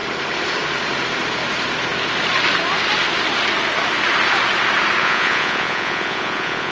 Rue Crescent, Montréal, QC, Canada - Crescent Street
Recording at the corner of Crescent St and Saint-Catherine St. Cars are slowly driving through the intersection with their tires passing through the snow. In the background, there is a parked truck with its engine on and moments of a few distant voices. This street usually hosts many types of restaurants/bars, yet they have been closed for an extended period and therefore there is no one around these areas.